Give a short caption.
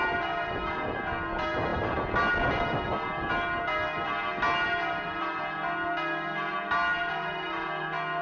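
Three bronze church bells, tuned E-flat, F and G (one cast by De Poli in 2008, two by Francesco Broili), swinging in full peal with their strokes overlapping without a break.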